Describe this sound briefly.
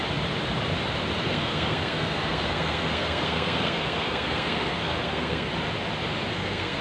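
Heavy rain pouring down in a steady, dense hiss.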